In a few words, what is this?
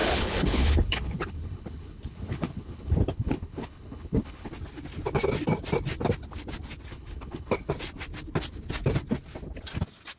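cleaning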